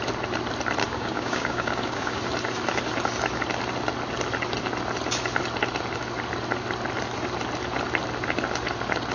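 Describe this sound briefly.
Pot of kimchi hot pot simmering, a faint steady bubbling and crackle.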